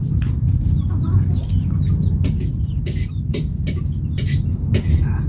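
Chickens clucking intermittently, with scattered short clicks, over a steady low rumble.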